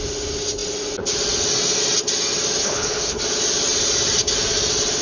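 Compressed-air paint spray gun hissing steadily as it sprays paint onto a wall, over a steady motor hum; the spray gets louder about a second in, with brief breaks roughly once a second.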